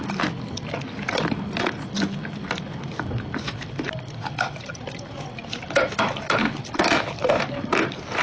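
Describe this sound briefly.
Close-miked crunching.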